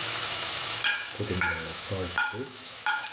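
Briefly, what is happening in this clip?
Vegetables sautéing in hot oil in a pan, sizzling as a spatula stirs them with scrapes and knocks against the pan.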